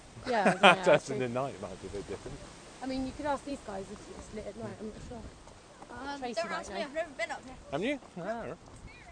Efford Walk Two: About Roman path - About Roman path